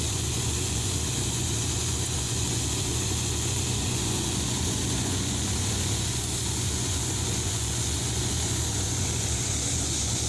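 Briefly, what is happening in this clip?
Power King wheat thresher running steadily as wheat sheaves are fed in: a low engine drone with a fast, even beat under a constant rushing hiss from the threshing drum and blower.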